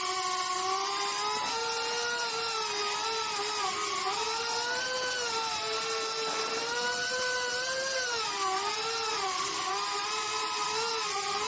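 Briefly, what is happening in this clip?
Small quadcopter drone's four guarded propellers whining in flight, heard from a camera mounted on the drone.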